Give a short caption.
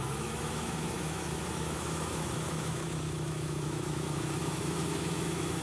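Kubota M6040 tractor's diesel engine working under load while it drives a Maschio rotary tiller.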